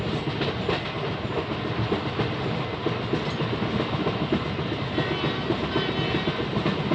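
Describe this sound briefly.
Express train coaches running at speed, heard through an open window: a steady rush of wheel and track noise with a clatter over the rail joints.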